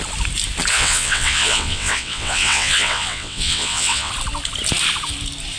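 Wind buffeting the microphone, with rustling and crackling as a cast net is gathered up in the hands.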